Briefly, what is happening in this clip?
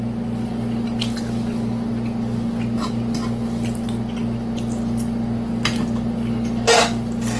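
Close-up eating sounds: chewing with scattered sharp clicks of a fork against a plate.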